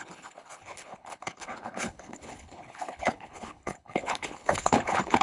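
A white cardboard packing insert is worked loose and lifted out of a cardboard box: card scraping and rustling against card, with many small taps and clicks, getting louder near the end.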